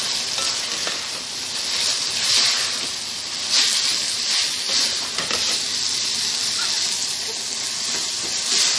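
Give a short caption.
Shredded cabbage and green capsicum sizzling in a pan over a high flame while a spatula stirs and tosses them, cooking off their water.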